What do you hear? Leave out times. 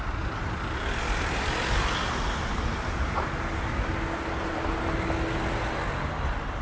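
Street traffic with a steady low rumble.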